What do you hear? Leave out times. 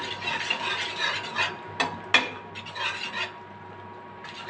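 A metal spoon stirring thin, watery soup in a metal kadai, scraping and sloshing around the pan with a few sharp clinks against its side.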